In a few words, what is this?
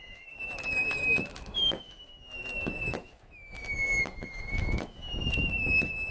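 firework cake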